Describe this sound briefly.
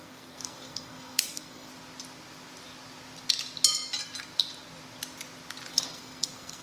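Crab legs being cracked and eaten: irregular sharp cracks and clicks of shell and of utensils against a plate.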